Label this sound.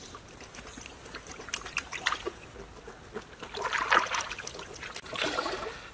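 water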